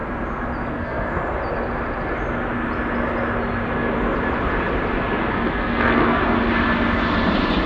ratingen/ düsseldorf, wald nahe flughafen
flugzeugüberflug im wald hinter flugfeld, nachmittags
soundmap nrw:
social ambiences/ listen to the people - in & outdoor nearfield recordings